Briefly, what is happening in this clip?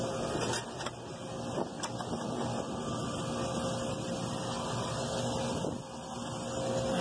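Steady mechanical drone with a constant hum, from the other refrigeration condensing units running close by.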